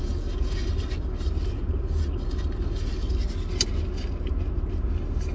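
Steady low rumble of a car idling, heard from inside the cabin, with quiet chewing and a single sharp click about four seconds in.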